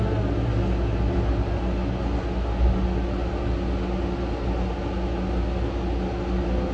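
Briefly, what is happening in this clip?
Steady low mechanical hum with a few even tones in it, unchanging throughout.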